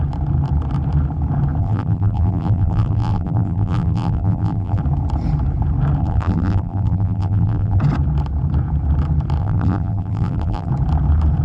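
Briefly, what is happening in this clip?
Road bike riding on a paved road, with a deep steady rumble of wind buffeting and road vibration on the bike-mounted camera's microphone. Frequent small ticks and rattles are scattered through it.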